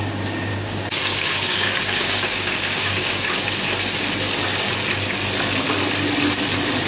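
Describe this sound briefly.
Hot oil sizzling in a non-stick frying pan.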